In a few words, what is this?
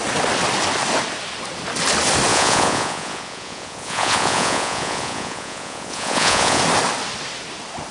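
ocean waves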